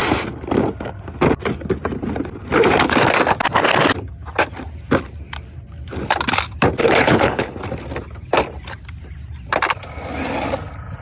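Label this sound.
RC toy bus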